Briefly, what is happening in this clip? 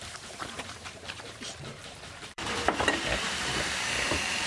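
A pack of dogs and puppies eating food from a trough, a wet lapping and chewing with small clicks from the ladle.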